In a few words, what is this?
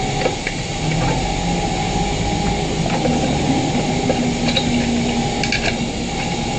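appliance parts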